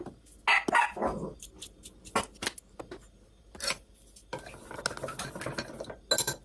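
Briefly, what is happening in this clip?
Dishes and utensils being handled: irregular clinks, knocks and clicks.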